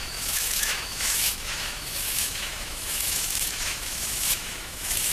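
Handfuls of dry sand-cement mix with fine gravel scooped up and dropped by hand, a hissing rush of pouring grit about once a second.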